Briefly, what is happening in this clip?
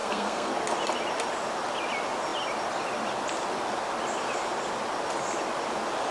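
Hairy woodpecker pecking at a tree trunk.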